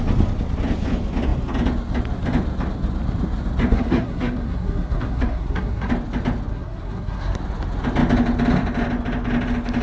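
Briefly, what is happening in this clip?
Truck engine running while under way, with frequent rattles and knocks from the vehicle's body.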